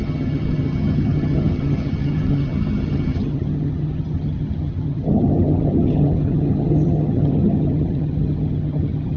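A long, continuous rumble of thunder from a severe thunderstorm, swelling louder about halfway through.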